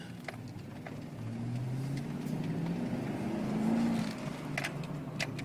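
Car engine and road noise heard from inside the cabin while driving on a snowy road. The engine hum rises a little in pitch and swells around the middle, and a few sharp clicks sound near the end.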